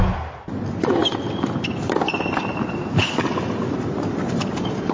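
Tennis rally on a hard court: sharp racket strikes on the ball about once a second, with short high sneaker squeaks on the court surface between shots.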